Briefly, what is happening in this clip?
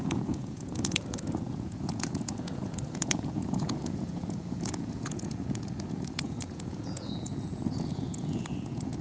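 Small campfire of dry sticks burning, with frequent sharp crackles and pops over a low rumble of the flames.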